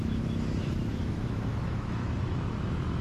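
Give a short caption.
A large group of motorcycles riding past together, their engines blending into a loud, steady drone.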